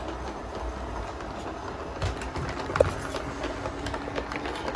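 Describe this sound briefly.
LGB G scale steeple cab electric locomotive running on the track, its small motor humming and its wheels rolling with irregular clicking over the rails.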